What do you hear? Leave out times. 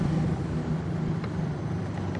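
On-board sound of a 1999 NovaBus RTS transit bus running, its Cummins ISC inline-six diesel engine humming steadily under road noise.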